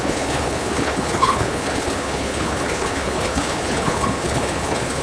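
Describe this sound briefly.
Underhaug Superfaun potato harvester running steadily, a continuous mechanical clatter from its moving parts, with a few light clicks scattered through it.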